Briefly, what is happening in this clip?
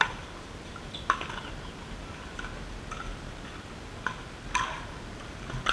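Pickleball rally: about five sharp pops at irregular intervals as paddles strike the hollow plastic ball and it bounces on the hard court.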